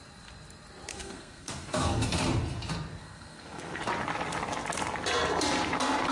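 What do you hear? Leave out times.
Steel pot of saag (greens) boiling on a gas stove, bubbling steadily, with occasional clinks and knocks against the pot.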